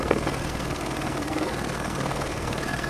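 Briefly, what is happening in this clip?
Helicopter in flight heard from inside the cabin: a steady rotor and engine drone with a thin high whine that fades for a while and returns.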